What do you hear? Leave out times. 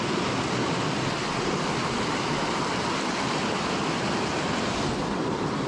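Small creek rushing steadily over rocks and riffles close by.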